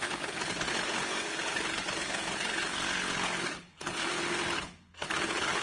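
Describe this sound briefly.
Cordless reciprocating saw with a long carbide-tooth blade running at full speed and cutting into the steel shell of a water heater tank.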